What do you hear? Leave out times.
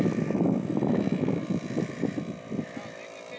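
High-pitched engine whine of a small racing speedboat running laps on open water, the pitch climbing gradually.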